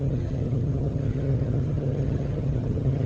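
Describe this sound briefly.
Wind buffeting the microphone while a mountain bike is ridden: a steady low rumble.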